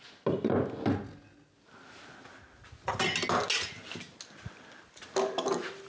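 Metal hand planes being set into a wooden till: clunks and metallic clinks in three clusters, around half a second in, near three and a half seconds in and near the end.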